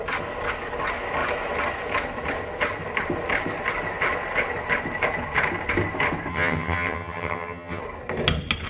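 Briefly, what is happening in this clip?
Steel parts of a torque limiter handled and turned.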